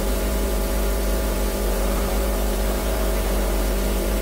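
Steady electrical mains hum with a faint hiss on the audio line; no clear dart impacts stand out.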